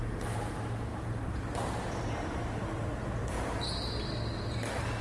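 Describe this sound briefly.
Badminton rally.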